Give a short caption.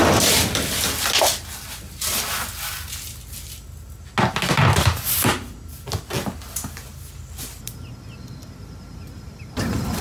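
Plastic storage bin being handled: the lid and a plastic cup knock and scrape against it, giving a few thunks in two clusters.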